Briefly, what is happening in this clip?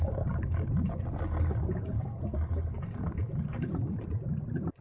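Muffled underwater sound picked up by a submerged camera: a dense low rumble of moving water with scattered clicks and crackles.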